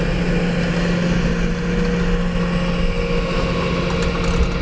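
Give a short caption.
Large tractor's diesel engine running steadily under load as it pulls a tine harrow through the soil, with a steady drone whose tones drift slowly.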